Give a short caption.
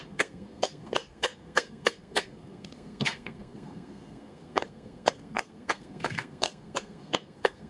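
Silicone push-pop bubble fidget toys (pop-its) being popped bubble by bubble with the fingers.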